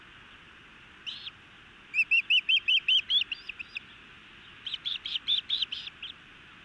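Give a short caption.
Ospreys calling at the nest during a feeding.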